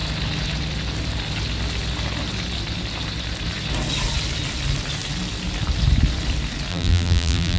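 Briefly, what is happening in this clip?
Hot oil sizzling in a wok as dried chillies and curry leaves fry.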